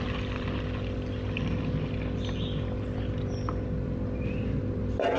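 Liquid being poured from a stainless steel bowl through a plastic funnel into a bottle, with faint trickling and small splashes. About five seconds in comes a single sharp clank with a brief ring, the loudest sound.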